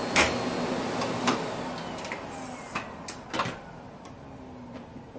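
Vacuum cleaner motor winding down: the steady suction noise fades over a few seconds while a faint whine falls in pitch. Sharp clicks come through it, about seven, several of them in a cluster near the middle.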